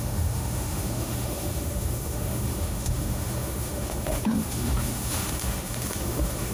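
Water sprinkling from a plastic watering can's rose onto wood-chip mulch, a steady soft patter. A brief louder sound cuts in about four and a half seconds in.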